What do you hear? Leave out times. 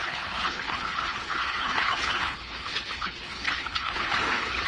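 Steady whirring, rustling noise from a battery-powered cat toy, a wand sweeping under its fabric cover.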